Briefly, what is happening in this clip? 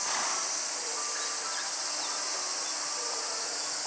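A steady, high-pitched chorus of insects, with a few faint brief noises at intervals lower down.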